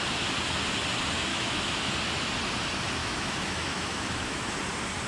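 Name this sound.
waterfall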